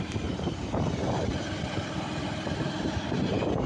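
Motorcycle on the move: a steady low rumble of engine and road noise, with a few brief louder gusts.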